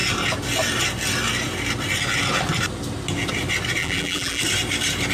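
A metal fork stirring and scraping beaten eggs around a nonstick frying pan, with many quick clicks of the tines against the pan.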